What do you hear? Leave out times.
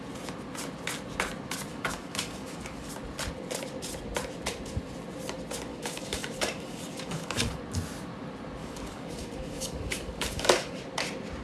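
A deck of tarot cards being shuffled by hand and cards laid down on a tabletop: a long, uneven run of soft card clicks and flicks.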